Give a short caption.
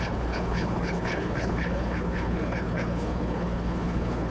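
A narrowboat's engine running steadily under everything, with a white domestic duck quacking.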